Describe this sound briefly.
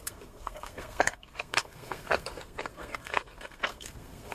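Close-miked pizza eating: biting, wet mouth clicks, chewing and crust crunching.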